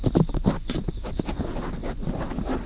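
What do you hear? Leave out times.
Fingers rubbing, tapping and scratching the ears of a binaural dummy-head microphone.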